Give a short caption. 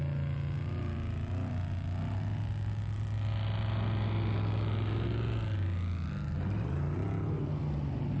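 Off-road 4x4 truck engine revving and running under load, its pitch rising and falling.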